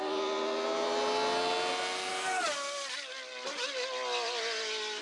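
Race car engine at high revs, its pitch climbing slowly and then dropping sharply about halfway through. It then revs unevenly and fades out near the end.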